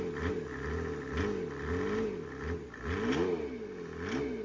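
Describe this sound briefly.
Mercedes OM606 straight-six diesel crate engine with an HX40 turbo, running on a cardboard-tube test exhaust, revved in quick throttle blips by hand at the injector pump.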